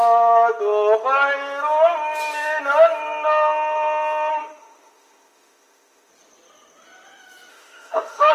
Bamako, Mali - Mosquée Mohamoud Dicko - Bamako
Bamako - Mali
Quartier de Badala Bougou
Mosquée Mohamoud Dicko
Appel à la prière de 4h30 AM